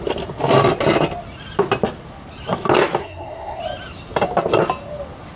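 Steel tongs clanking and scraping against a steel ingot mould as it is tipped over and the solid cast aluminium ingot knocked out onto the board: a series of metallic clinks and knocks, the loudest about two and a half seconds in.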